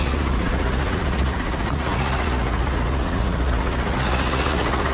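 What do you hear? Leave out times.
Mobile crane truck's diesel engine running steadily with a constant low rumble.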